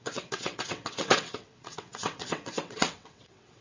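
Tarot cards being shuffled by hand: a quick run of papery card clicks and rustles that stops about three seconds in.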